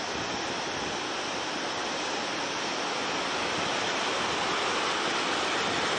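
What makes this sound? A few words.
river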